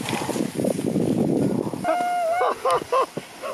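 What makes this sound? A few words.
rushing noise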